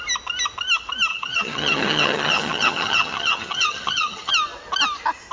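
A game-show buzzer playing a recorded animal call: a fast, steady run of short, squeaky calls that each fall in pitch, about four a second, which cuts off near the end.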